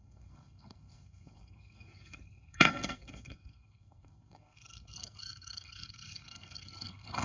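A single sharp metal clink about two and a half seconds in as a farrier's metal hoof stand is handled, then a short rush of noise near the end.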